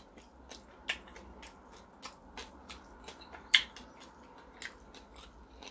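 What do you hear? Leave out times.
A person chewing a mouthful of malatang close to the microphone: a quick run of soft, wet mouth clicks and smacks.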